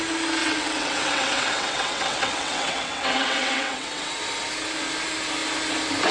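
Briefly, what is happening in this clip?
Ridgid cordless drill spinning a Greenlee Ultra Cutter through PVC pipe to cut a 2-inch hole.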